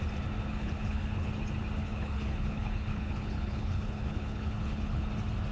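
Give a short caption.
Western Star semi truck's diesel engine running steadily at highway cruise, heard from inside the cab as a constant low rumble with an even hum, over tyre and road noise.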